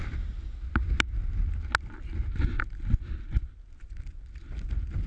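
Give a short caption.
Storm wind buffeting the camera's microphone in a blizzard: a heavy, steady low rumble with scattered clicks and knocks.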